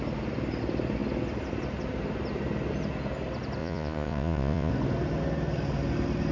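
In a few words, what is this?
engine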